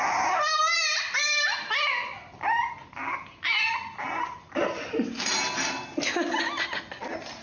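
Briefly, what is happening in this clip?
Puppies whimpering and yipping in a string of short, high, wavering cries.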